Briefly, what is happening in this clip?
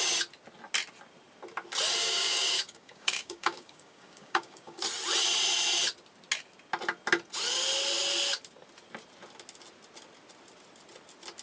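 Cordless drill-driver backing screws out of a metal equipment case.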